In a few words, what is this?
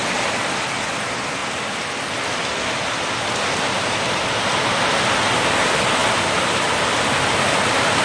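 rain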